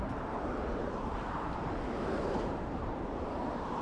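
Steady, loud rush of ride noise from a camera on a moving e-mountain bike: wind on the microphone and rumble, with traffic running on the road alongside.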